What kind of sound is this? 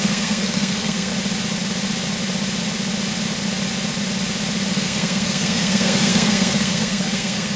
18 Long Drum Roll
A 60-second long drum roll, taken by Bobby Morganstein Productions. Take the plunge.
Sound ID is: 564206
Drum-Roll, drum, Bobby, 564206, drums, long, kick, 60-second, percussion, roll, snare, Morganstein